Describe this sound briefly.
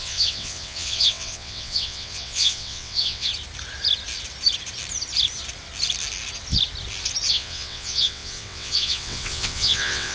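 Osmia mason bees buzzing faintly around their nest tubes, now and then swelling as one flies close.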